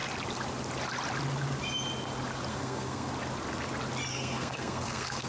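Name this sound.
lake waves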